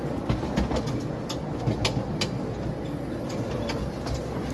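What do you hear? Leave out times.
Carriage of a 12¼-inch gauge miniature steam railway running along the track: a steady rumble of wheels on rail, with sharp clicks at irregular intervals.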